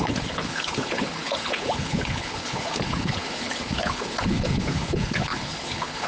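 Small waves lapping and slapping against a fishing boat's hull in irregular little splashes, with wind buffeting the microphone.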